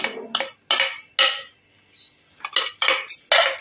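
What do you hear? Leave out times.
Steel spoon tapping and scraping against a plate, knocking spice powders off it into a bowl. It makes a run of sharp clinks.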